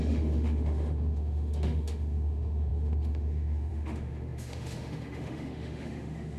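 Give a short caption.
Vintage Otis traction elevator car travelling.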